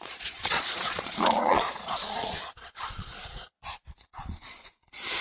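Dogs playing in snow: a dog vocalizing amid rustling noise, loudest about one and a half seconds in.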